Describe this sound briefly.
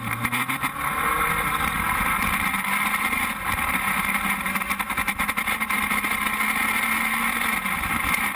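Formula race car's engine running while the car stands still, idling steadily with its speed drifting slowly up and down a little.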